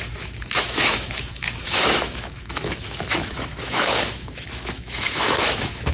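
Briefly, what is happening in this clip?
Crinkling and rustling of protective wrapping as it is handled and pulled off a handbag's shoulder strap: uneven rustles with a few louder crackles.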